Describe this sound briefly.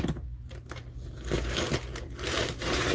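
A metal zipper on a leather camera bag being pulled open.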